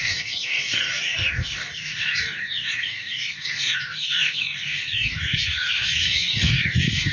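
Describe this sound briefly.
Dense, unbroken chorus of many small birds chirping and twittering together.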